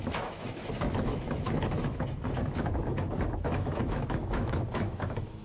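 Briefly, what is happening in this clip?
Garbage truck running and on the move, its engine droning steadily.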